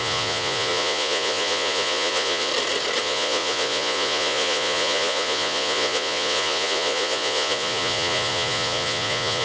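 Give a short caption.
Milling machine face-milling a plastic block, the cutter head running steadily and chewing through the plastic, throwing off chips.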